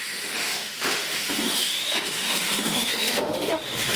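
Radio-controlled monster trucks launching at full throttle on a concrete floor: motor whine and tyre noise, with a high whine that holds from about two seconds in.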